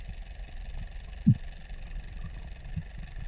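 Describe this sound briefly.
Underwater ambience picked up through a camera housing.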